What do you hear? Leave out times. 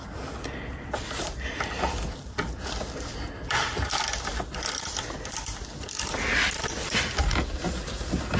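Hand ratchet wrench clicking in short, irregular runs as the bolts holding a BMW E46's VANOS unit on are loosened.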